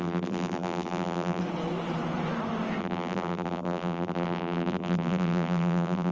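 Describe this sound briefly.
A pack of Fox-body Ford Mustang mini stock race cars running at race speed around a short oval.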